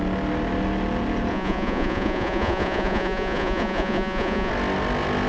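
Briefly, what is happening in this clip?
Vintage late model dirt-track race car's carbureted V8 running hard, heard from on board.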